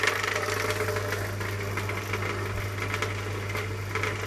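Refrigeration vacuum pump running steadily with a low hum, evacuating the heat pump's refrigerant circuit, which has been pulled down to about 415 microns.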